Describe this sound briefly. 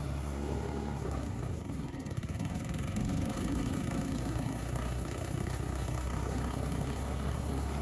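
Briggs & Stratton 127cc, 3 hp single-cylinder engine running steadily after being submerged in a pond and flushed of water.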